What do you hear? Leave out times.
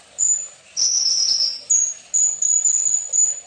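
Caged kolibri ninja sunbird singing.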